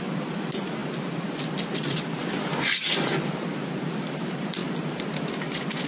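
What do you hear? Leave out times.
Small hardware being fitted by hand: bolts and nuts turned and tightened with a small precision screwdriver, giving scattered light clicks, taps and scrapes of metal against plastic and cardboard.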